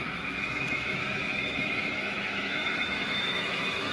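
HO-scale Märklin model freight train running past on metal track, the wagons' wheels making a steady rolling rumble and whir.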